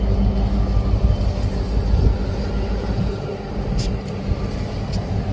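Steady low engine drone of a boat on the water, with a continuous hum and the wash of water and wind. Two short ticks come near the end.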